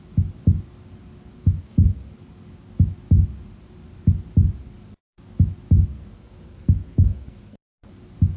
Sound effects > Human sounds and actions
Recorded by knocking on the wall with knuckles.